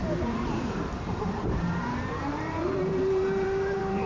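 Ride soundtrack from loudspeakers: long held tones, one gliding upward into a sustained note in the second half, over a steady low rumble, with a single sharp knock a little before the middle.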